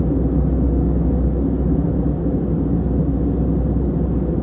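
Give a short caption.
Steady cabin noise of an Airbus A321-231 in cruise, heard from a window seat: the drone of its IAE V2500 engines and airflow over the fuselage, with a low rumble.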